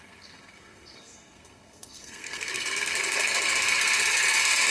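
Treadmill's 180-volt DC motor, run far below its rated voltage from an 18-volt laptop power supply, starting about two seconds in and spinning up to a steady whir.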